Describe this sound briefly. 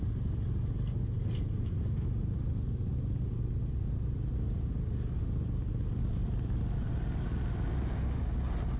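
Motorbike riding along a rough road: a steady engine note under a loud, continuous low rumble of wind and road noise on the moving rider's microphone.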